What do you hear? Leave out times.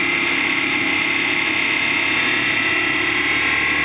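Modified race car's engine at speed, heard from inside the cockpit. It runs loud and steady.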